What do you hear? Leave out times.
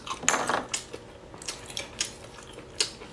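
Close-miked eating sounds: wet chewing and biting of abalone dipped in chilli sauce.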